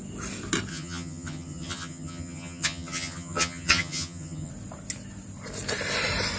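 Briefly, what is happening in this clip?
Metal spoon clinking and scraping against a ceramic plate while eating: scattered sharp clicks.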